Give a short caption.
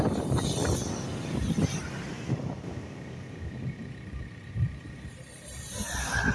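Road and tyre noise from a vehicle driving on a wet road.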